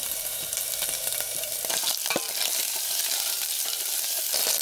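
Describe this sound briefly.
Food sizzling as it fries in a small saucepan, stirred with a wooden spatula that scrapes and clicks against the pan.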